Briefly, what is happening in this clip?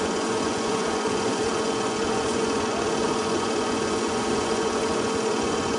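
Film projector running in a small room: a steady mechanical whirr with a constant hum, unchanging throughout.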